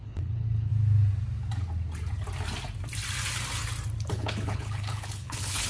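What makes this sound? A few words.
pouring water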